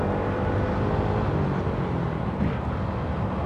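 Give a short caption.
Small motorcycle engine running while riding through busy city traffic.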